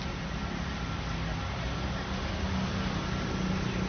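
Diesel locomotive engines idling: a steady low rumble that grows a little louder in the second half, with faint voices in the background.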